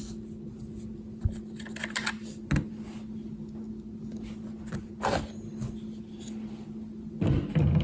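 Bar nuts being loosened and taken off a Husqvarna chainsaw's side cover with a wrench: scattered small metal clicks and knocks, then a louder clatter near the end as the side cover comes off the clutch, over a steady low hum.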